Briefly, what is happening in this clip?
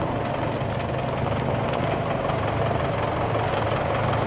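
An off-road vehicle's engine running steadily at low revs, an even low hum.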